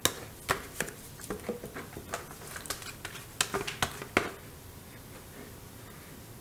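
Light, irregular clicks and taps of a spatula scraping and knocking the last of the soap batter out of a plastic pitcher into the mold, stopping about four seconds in.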